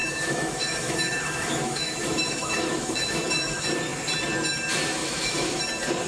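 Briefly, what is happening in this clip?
Disneyland Railroad narrow-gauge steam locomotive running, heard from inside its cab: a steady rumble with a regular light clatter and a steady high hiss.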